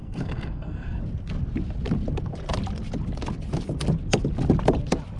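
Choppy water slapping and knocking against a plastic fishing kayak's hull, with wind over a steady low rush. The short slaps come more often in the second half.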